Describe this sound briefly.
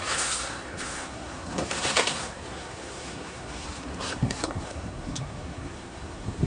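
Brass alcohol-stove burner being handled: a series of short metal scrapes and clinks as its lid is worked loose and lifted off.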